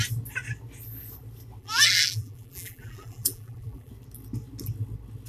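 A young child's loud, high-pitched squeal about two seconds in, with a few shorter vocal sounds around it, over the steady low hum of the moving train.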